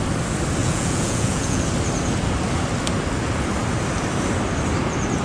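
Strong wind blowing steadily on the microphone, a continuous rushing rumble with no lulls.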